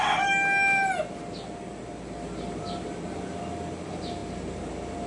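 A rooster crowing: the long closing note of the crow is held for about a second at a steady pitch and falls off at the end. After it, faint short high chirps come about every second.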